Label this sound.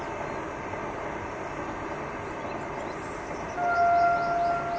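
train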